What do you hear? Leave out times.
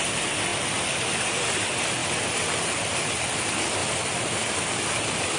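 Floodwater pouring over a low concrete weir and churning in white water below it: a steady, unbroken rush of water.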